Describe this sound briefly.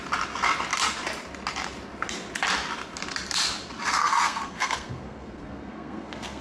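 Small parts and tools being handled on a tabletop: scattered clicks and knocks.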